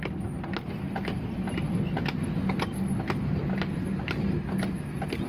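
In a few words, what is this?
horse tram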